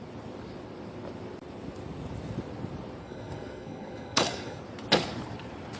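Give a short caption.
BMX bike coming off concrete steps and landing hard.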